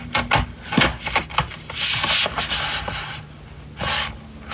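Hands pressing and sliding on the aluminium bottom case of a MacBook Pro, pushing it down to seat its tabs: a few faint clicks in the first second and a half, then several short, soft rubbing swishes.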